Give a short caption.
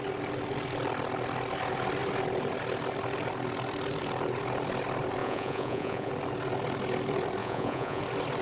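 Helicopter hovering close by, its rotor and engine making a steady, unbroken drone.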